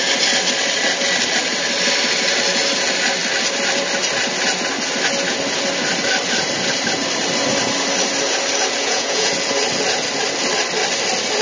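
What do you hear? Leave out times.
Band saw running and cutting through a thick wooden slab as it is fed along a curved line: a steady, even sawing noise.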